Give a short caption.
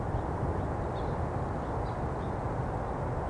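Steady outdoor background rumble, with a few faint, short, high bird chirps scattered through it.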